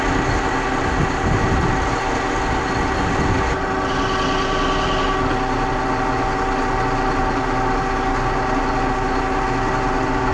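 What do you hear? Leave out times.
Metal lathe running steadily while machining a rod into a threaded bushing.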